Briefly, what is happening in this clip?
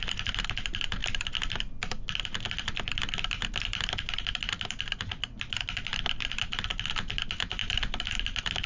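Fast, continuous typing on a CannonKeys Devastating TKL mechanical keyboard with lubed Cherry Blossom linear switches, an FR4 plate and PBT keycaps, in a case with no foam. A few brief pauses break the stream of keystrokes.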